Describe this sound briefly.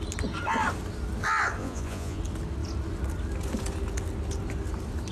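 House crows cawing.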